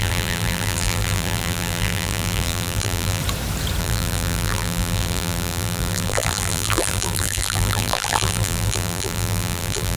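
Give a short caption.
A hooked roach splashing at the water's surface as it is reeled in.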